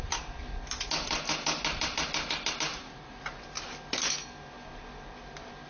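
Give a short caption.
Hand tools tapping and scraping inside a hole in a cement-plastered wall around air-conditioner copper pipes.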